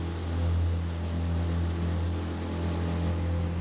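Small motorboat's engine running steadily while the boat is underway, a constant low drone.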